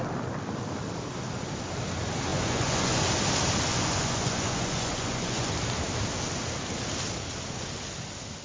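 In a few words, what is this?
ocean surf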